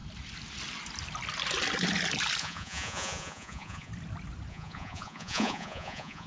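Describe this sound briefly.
Water in a small concrete irrigation ditch sloshing and splashing in several bursts as a long-handled mesh net scoops fallen leaves out of it.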